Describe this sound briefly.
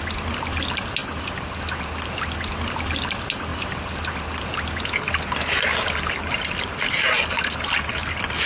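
Tamarind juice being poured in a thin stream into a large pan of hot curry, trickling and splashing into the liquid.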